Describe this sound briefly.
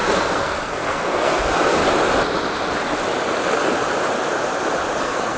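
Sea surf washing and breaking against a rocky shore.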